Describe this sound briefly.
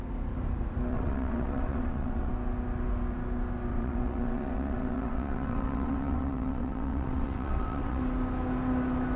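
Maserati Quattroporte's loud V8 exhaust heard from the driver's seat.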